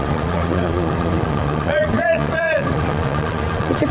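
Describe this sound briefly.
A vehicle engine idling steadily.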